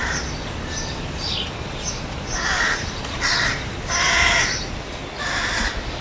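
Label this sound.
crow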